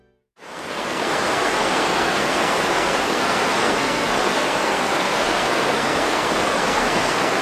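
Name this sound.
river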